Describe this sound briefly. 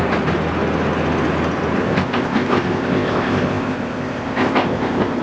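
Track-laying work train of flat wagons loaded with concrete sleepers and gantry cranes rolling past, wheels rumbling on the rails with a few scattered clacks over a steady low hum.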